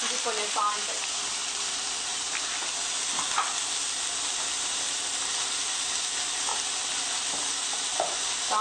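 Chopped onion and tomato sizzling in oil in a stainless steel frying pan. A metal slotted spoon stirs the pieces, scraping and clinking on the pan now and then.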